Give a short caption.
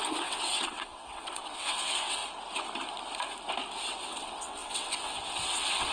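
Lakeside outdoor ambience: a steady hiss with scattered small clicks and knocks.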